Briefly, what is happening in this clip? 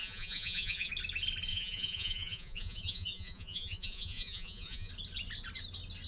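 European greenfinch singing in long, continuous phrases of rapid twittering and trills.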